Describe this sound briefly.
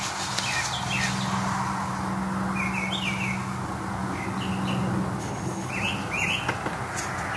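Small birds chirping, short calls scattered throughout, over a faint low hum that comes and goes.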